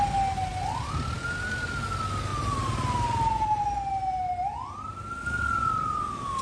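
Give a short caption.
An emergency vehicle's siren wailing over steady street traffic: each cycle climbs quickly.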